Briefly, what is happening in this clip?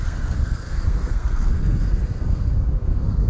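Gusty wind buffeting the microphone as a low rumble that rises and falls, with road traffic on the highway.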